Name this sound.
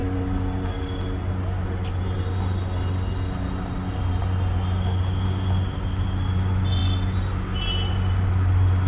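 engine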